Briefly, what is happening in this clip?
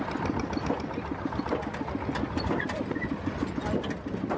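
Tractor engine running steadily with a rapid, even beat as it tows a loaded passenger trailer along a bumpy dirt road.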